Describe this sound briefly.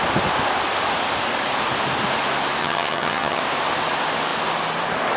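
River water rushing over a shallow riffle.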